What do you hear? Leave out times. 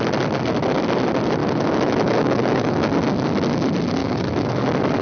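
Steady rushing noise of a fast downhill ride on a folding kick scooter: wind buffeting the microphone, mixed with the wheels rolling over asphalt.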